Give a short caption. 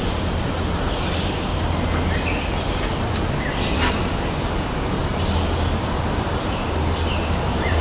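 Steady drone of insects in two high bands, with scattered short high chirps and a low rumble that comes and goes underneath.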